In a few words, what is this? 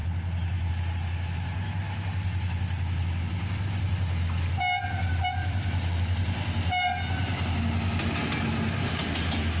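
train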